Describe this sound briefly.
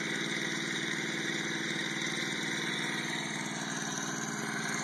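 The 1957 Studebaker fire engine's motor running steadily at a constant speed, with no revving or change throughout.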